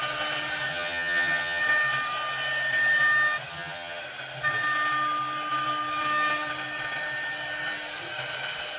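CNC wood lathe's high-speed spindle router running with a high whine as it cuts into a wooden baluster, over steady machine noise. The whine and cutting drop away briefly about four seconds in, then resume.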